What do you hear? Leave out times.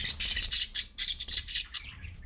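Budgerigar chirping and chattering in short bursts on and off, with a couple of soft knocks.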